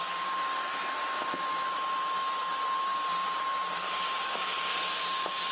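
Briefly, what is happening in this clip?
INSE S610 cordless stick vacuum running on its high setting: a steady motor whine over the hiss of rushing air, with a few light clicks as it works through rabbit hair, hay and bedding on carpet.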